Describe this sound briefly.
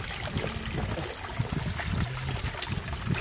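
Shallow muddy stream water trickling.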